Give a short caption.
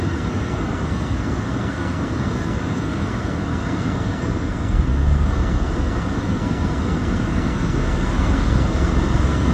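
Steady cabin hum of a stationary car with its engine idling and air conditioning running.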